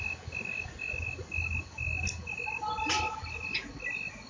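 A cricket chirping in a steady rhythm, about two short high-pitched chirps a second on one tone. A couple of faint clicks come in the middle.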